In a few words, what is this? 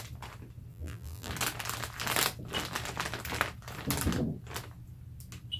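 plastic bag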